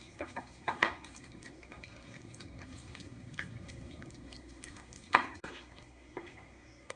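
Raw chicken leg pieces being mixed into a thick yogurt-and-spice tandoori marinade in a bowl: soft wet squelching with a few sharp clicks, the loudest about five seconds in.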